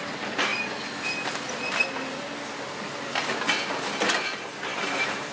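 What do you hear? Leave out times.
Doosan DX255LC-5 excavator's six-cylinder diesel running under load while its sorting grab works demolition rubble, with rubble clattering and sharp knocks and scrapes of metal throughout.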